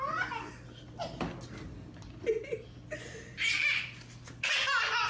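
A baby laughing in bursts, the heartiest laughs near the end, with a brief sharp sound about halfway.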